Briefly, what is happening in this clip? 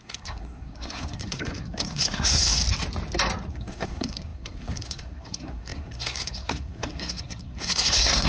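Dark-eyed juncos feeding on sunflower seeds on a wooden platform feeder: many scattered light taps and seed rattles from pecking and hopping.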